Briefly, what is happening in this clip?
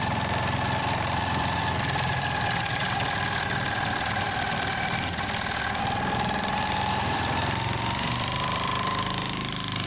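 Budget wood-turning lathe's motor running with a steady whine as a wet log spins on it, while a hand chisel cuts into the turning wood.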